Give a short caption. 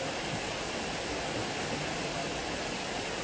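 Water spilling over a small stone weir and splashing into the pool below: a steady, even rush of falling water.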